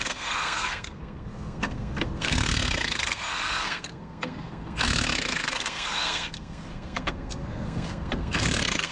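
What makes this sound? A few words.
power tool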